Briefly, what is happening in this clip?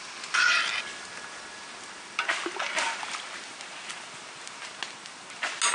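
Metal cookware clattering: an aluminium pot, its lid and a metal ladle clink and knock in several short bursts.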